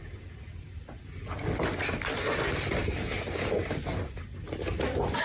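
Rustling with light clicks and taps as a picture book is moved about and handled, starting about a second in after a near-silent start.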